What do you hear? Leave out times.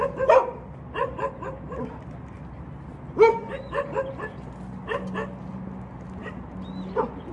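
A white dog giving repeated short yips and whines, excited and playful as it jumps up at the person playing with it.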